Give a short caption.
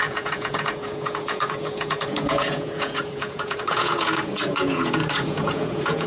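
Metal spatula scraping and tapping against a non-stick frying pan as boiled potatoes and canned fish are mashed and stirred together, giving a run of irregular clicks and scrapes. A faint steady hum runs underneath.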